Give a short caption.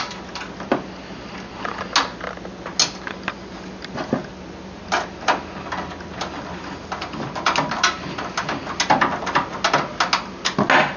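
Scattered metallic clicks, clinks and knocks of screws, a screwdriver and a power supply being handled and screwed into the back of a steel PC case. A few louder knocks stand out.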